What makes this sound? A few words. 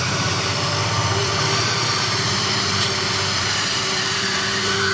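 tractor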